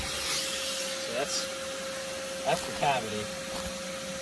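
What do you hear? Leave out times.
Vacuum running with a steady whine, its hose nozzle sucking up yellow jackets, comb debris and pebbles from an underground nest cavity, with many small clicks and rattles of material going up the hose.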